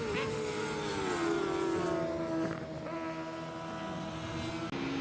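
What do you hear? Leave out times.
Racing sidecar outfits' engines at high revs going past on the track. The pitch falls in several sweeps and sudden steps as the machines go by and change gear.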